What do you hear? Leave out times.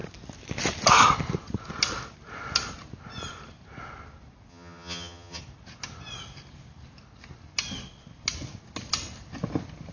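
Hand-operated winch (come-along) being cranked.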